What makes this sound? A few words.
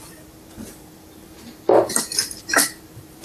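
darts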